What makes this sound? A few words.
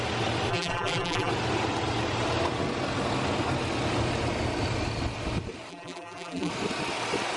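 truck engine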